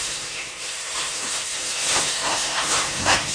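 Steady hiss with faint rustles and a few light taps, as a booklet trading card is handled and turned over.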